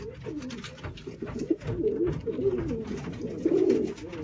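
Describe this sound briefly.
Cuban thief pouter pigeon cooing in repeated wavering phrases.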